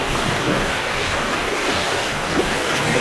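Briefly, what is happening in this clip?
Small gravel-bed creek rushing steadily over a shallow riffle, with gusty wind rumbling on the microphone.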